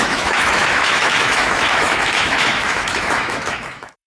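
Audience applauding, fading down and then cut off suddenly about four seconds in.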